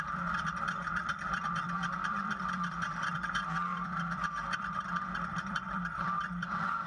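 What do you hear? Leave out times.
Off-road race car's engine running hard, heard from inside the cockpit, its pitch wavering slightly with a steady high whine over it, and constant fine rattling and clatter from the car bouncing over a rough dirt road.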